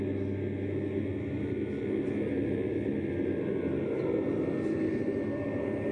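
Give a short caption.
Live drone-metal performance: loud, sustained, heavily amplified electric guitar drone with thick low notes.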